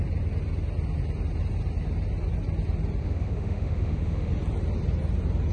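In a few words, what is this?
engine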